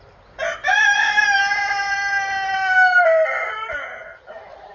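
Rooster crowing once: a short lead-in note, then a long held note that sags in pitch at its end. A fainter falling call follows near the end.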